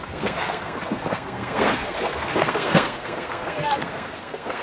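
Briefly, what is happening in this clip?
Shallow sea water splashing and sloshing around people wading and swimming, with wind buffeting the microphone.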